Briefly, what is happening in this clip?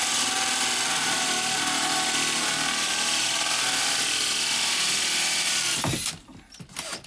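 DeWalt cordless drill turning a 2-inch hole saw through a plywood cabinet panel.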